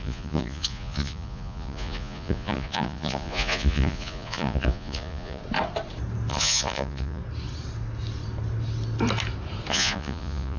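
Metal parts clinking and knocking as a red aftermarket upper control arm is fitted to a Honda EF's strut tower, its mounting nuts run down with a hand ratchet. After about six seconds a steady low hum lasts about three seconds.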